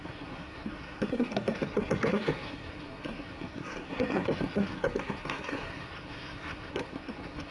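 North American river otters' paws pattering and scrabbling on wooden boardwalk planks as they tussle and run. There are two flurries of quick knocks and taps, one about a second in and a louder one about four seconds in, then a few scattered taps.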